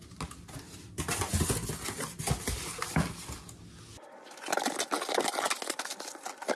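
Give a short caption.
Corrugated cardboard being torn apart by hand: irregular ripping with several sharp, loud tears, and rustling and scraping as the panels are bent and handled.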